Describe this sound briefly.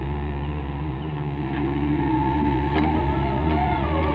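Tata Hitachi Zaxis 210 hydraulic excavator's diesel engine running steadily under digging work.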